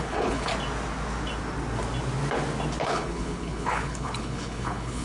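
Small handling sounds of fly tying: thread being wound onto a hook held in a vise, with a few light clicks and taps of the bobbin and tools, two sharper ones about half a second apart midway through.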